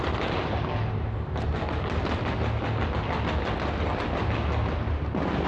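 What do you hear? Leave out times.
Fireworks display.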